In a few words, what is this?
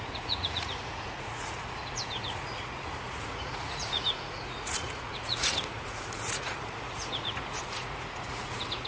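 birds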